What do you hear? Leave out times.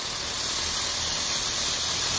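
An electric angle grinder and an electric drill running together, with a steel rod in the drill's chuck pressed against the grinder's spinning cutting disc: a steady, loud, high-pitched grinding hiss over the motors' whine.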